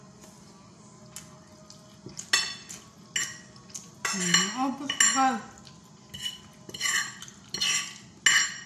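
Metal fork and spoon scraping and clinking against a ceramic plate, gathering up the last of the noodles: a run of sharp clinks and scrapes starting about two and a half seconds in.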